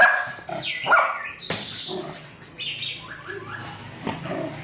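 A young golden puppy barking in short, high yaps: a few sharp ones in the first two seconds, then softer yips.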